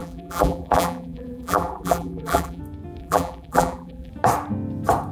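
Chef's knife mincing fresh ginger on a bamboo cutting board: an irregular run of sharp blade strikes, about two or three a second, some in quick pairs.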